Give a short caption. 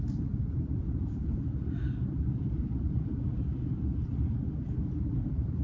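Steady low rumble of room background noise, with a few faint, scattered clicks and taps.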